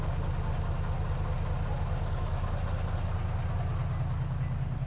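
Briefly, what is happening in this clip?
Heavy diesel truck engines, a Hino and an Isuzu FXZ360, idling side by side with a deep, steady, pulsing throb.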